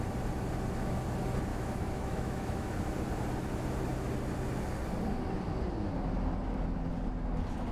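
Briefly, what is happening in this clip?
Optare Cadet single-deck bus heard from a passenger seat while it is on the move: steady engine drone and road rumble.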